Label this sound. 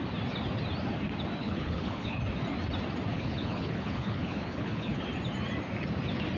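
outdoor ambience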